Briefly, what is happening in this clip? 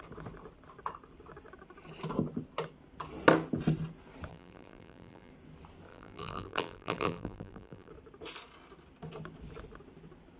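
Irregular clicking, tapping and light knocking of small parts and a screwdriver being handled and fitted on a gun, in scattered clusters with pauses between.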